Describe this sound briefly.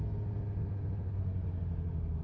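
Suzuki GSX-R sportbike's inline-four engine running at a steady cruise, its pitch gently rising and falling.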